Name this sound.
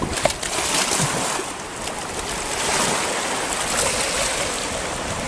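surf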